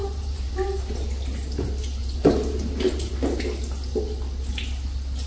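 Water running from a tap into a sink, with splashing and a few knocks as things are washed under it.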